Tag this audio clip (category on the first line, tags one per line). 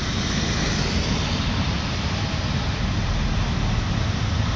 Soundscapes > Urban
Car
passing
studded
tires